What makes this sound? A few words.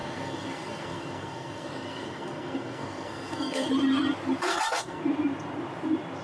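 room hum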